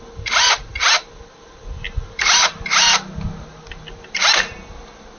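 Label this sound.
impact wrench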